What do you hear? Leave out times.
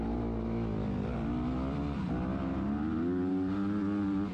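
Honda CRF250R four-stroke single-cylinder dirt bike engine, heard close up from the riding bike. It revs up and falls off again and again as the rider accelerates, shifts and rolls off the throttle around the track.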